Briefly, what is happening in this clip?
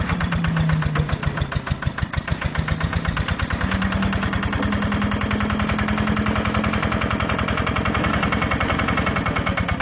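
Engine of a 1968 Smalley 5 Mk2 towable digger running steadily, its note rising and falling several times as the machine works its arm to walk itself along. A few sharp knocks come through.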